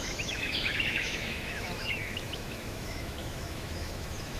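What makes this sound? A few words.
bird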